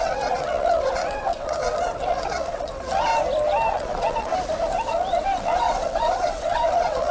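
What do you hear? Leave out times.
A flock of birds calling over one another in a dense, unbroken chorus of many short, wavering calls.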